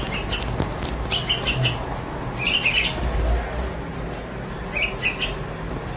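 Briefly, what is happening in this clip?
White-spectacled bulbul fledglings squawking to beg as an adult feeds them.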